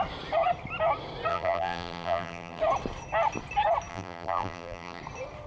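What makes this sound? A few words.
dog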